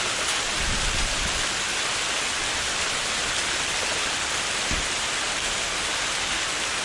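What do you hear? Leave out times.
Steady rain falling, an even hiss.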